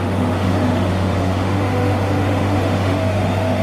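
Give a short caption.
Small crawler tractor's engine running steadily as it drives a rear rotary tiller through flooded paddy mud, with a constant low hum and a wavering higher whine.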